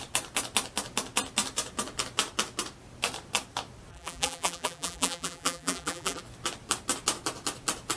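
Felting needle rapidly stabbing wool roving down into the base to tack it in place: an even run of sharp clicks, about five or six a second, with a couple of brief pauses.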